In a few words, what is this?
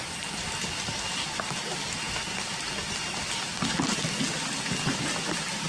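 forest ambience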